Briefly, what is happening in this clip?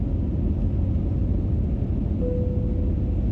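Jet airliner's engines at takeoff power, heard inside the cabin as a loud, steady low rumble through the takeoff roll, liftoff and initial climb.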